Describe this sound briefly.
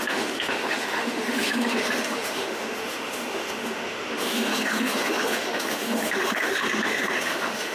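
Distilled spirit poured from glass gallon jugs into a stainless steel still boiler: a quiet, steady splashing of liquid into the pot.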